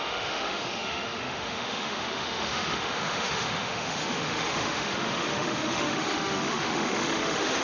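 Jet engines of a Boeing 737-800 on landing approach, a steady rushing roar that grows louder as the airliner comes down close to the runway, then drops off suddenly near the end.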